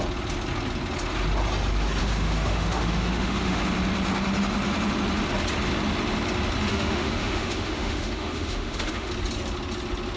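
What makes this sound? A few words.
bus engine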